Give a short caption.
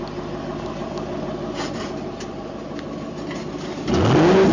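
Ford Mustang GT California Special's 4.6-litre V8 idling steadily through its exhaust.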